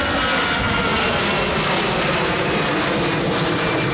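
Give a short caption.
Aircraft engine noise passing overhead.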